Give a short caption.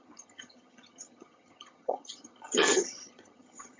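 Close-up eating of fruit jelly: a plastic spoon clicks and scrapes in plastic cups, with wet squishing of jelly and chewing.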